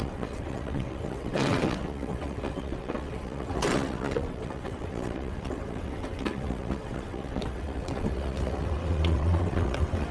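Steady low rumble of a railway carriage in motion, with two sharp knocks, one about one and a half seconds in and another about three and a half seconds in.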